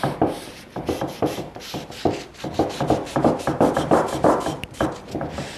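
A paper towel wiping wood stain onto a torch-burned pine beam, rubbing along the grain in quick back-and-forth strokes, loudest a little past the middle.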